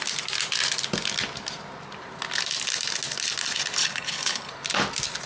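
Foil Pokémon booster pack wrapper crinkling and crackling as it is handled and opened, in two stretches of dense crackle, with a single sharp click near the end.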